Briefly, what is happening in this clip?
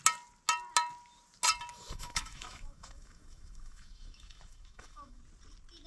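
A steel masonry tool striking a hollow concrete block.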